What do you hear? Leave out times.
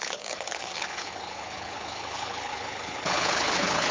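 Car engine idling while a tyre rolls onto small plastic toys and crushes them, with short bursts of cracking and crunching several times over.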